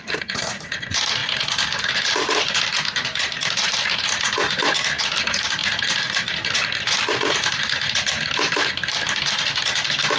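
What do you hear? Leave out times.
Glass marbles rolling steadily down a wooden zigzag HABA marble-run slope, clacking against each other and dropping with frequent sharp clicks into a clear plastic bottle at the bottom.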